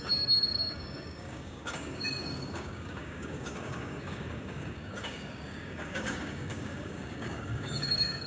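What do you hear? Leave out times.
Train wheels rolling on the rails with a steady rolling noise, squealing in high-pitched tones that come and go, and occasional sharp clicks.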